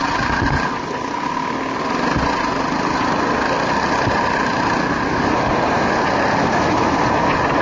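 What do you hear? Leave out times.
Honda CRF300L Rally's single-cylinder engine running steadily, with a few sharp knocks.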